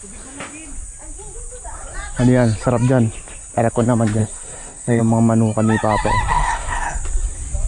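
A rooster crowing once near the end. Before it, a man's voice repeats a short syllable over and over, all over a steady high insect buzz.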